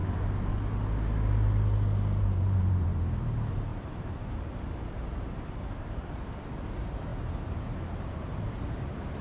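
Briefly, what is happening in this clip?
Road traffic.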